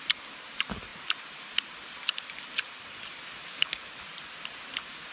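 Eating of roasted meat held by hand: irregular sharp, wet clicks and crackles of chewing and tearing, one or two a second, over a steady hiss. A dull thump about half a second in.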